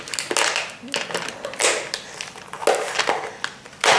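Hands handling a taped clear plastic tub full of glass marbles: irregular crinkling and sharp clicks of the plastic lid and tape, with marbles shifting inside.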